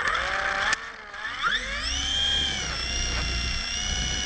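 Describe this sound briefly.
Blade 120 SR micro RC helicopter's electric motors and rotor, picked up by a camera mounted on it: a few knocks.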